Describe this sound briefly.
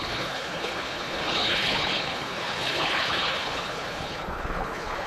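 Jet engines of a Boeing 767-300(ER) landing and rolling out along the runway.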